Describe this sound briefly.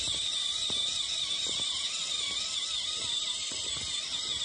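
HSP 4WD RC crawler's electric motor and gears whining steadily, with a dense crackle of clicks and crunches as its wheels churn through wet, sticky snow that is packing onto the tyres.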